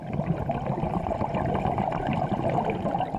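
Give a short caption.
Scuba diver breathing through a regulator underwater: a short high hiss on each inhale.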